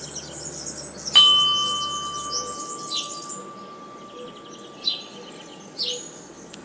Via O. Caosi, Serra De Conti AN, Italia - Bluebell sounds
You can hear sounds of a medium wall bluebell.
(binaural : DPA into ZOOM H6)